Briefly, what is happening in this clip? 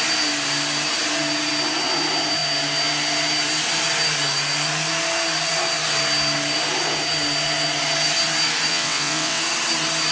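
Bagless upright vacuum cleaner running steadily while being pushed over carpet, a continuous motor hum with a thin high whine; its lower pitch wavers slightly as the head moves back and forth.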